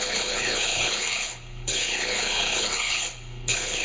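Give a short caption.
Blade grinder's abrasive wheel grinding the steel face of a Honda lawn mower blade.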